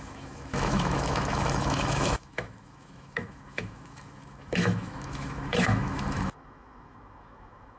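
A pan of meat and tomato stew simmering, with a louder wet rush of bubbling about half a second in. A wooden spatula then stirs chopped greens into the stew, making wet squelching and several sharp knocks against the pan.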